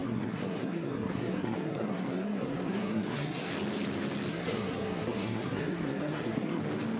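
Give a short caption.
Propeller-driven B-17 Flying Fortress bombers, their radial piston engines droning steadily through the whole stretch.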